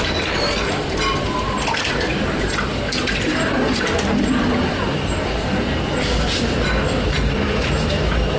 An area of residential blocks and shacks in Makokoba; supper time, having a smoke on a little balcony; listening into the hum of sounds and voices…; my phone rings (I’m part of this life); end of transmission.
archived at: